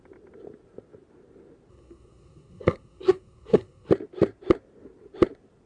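Airsoft rifle fired in single shots: seven sharp cracks in quick, uneven succession, starting about halfway through.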